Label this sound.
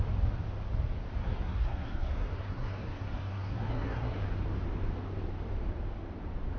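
turboprop aircraft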